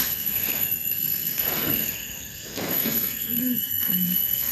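Dry leaves rustling and crackling as a smoking leaf fire is stirred with a stick, in uneven surges with a few sharp snaps, over a steady high-pitched whine. A voice murmurs briefly near the end.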